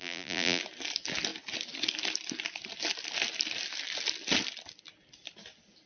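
Plastic mailer bag crinkling and rustling as hands open it and pull out a foam-wrapped item; the crinkling dies down about five seconds in, leaving a few faint clicks.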